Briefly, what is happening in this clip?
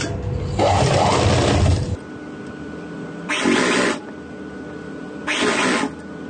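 Shanti sewing machine stitching in short start-stop runs.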